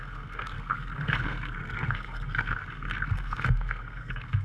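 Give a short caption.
Water sloshing and splashing around a camera at water level on the nose of a board, over a low steady hum.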